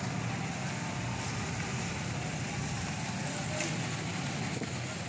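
Street traffic: motorbikes and cars running as they pass slowly, making a steady low engine rumble.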